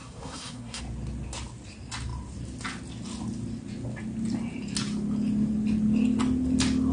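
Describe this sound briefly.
Soft close-up chewing and wet mouth clicks of a person eating with their hands.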